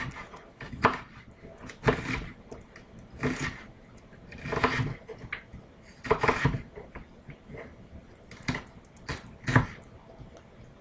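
Kitchen knife slicing through an onion and knocking on a wooden cutting board, in slow, irregular cuts about one every second or so.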